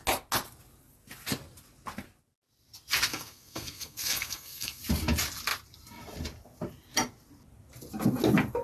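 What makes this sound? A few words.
hand file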